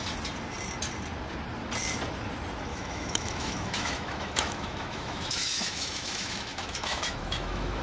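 Drilling rig floor working noise: a steady mechanical clatter of steel handling gear, with two sharp metal clinks about a second apart, then a low engine rumble that comes up near the end.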